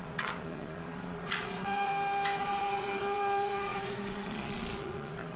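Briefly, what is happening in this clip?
CNC router running: a steady whine.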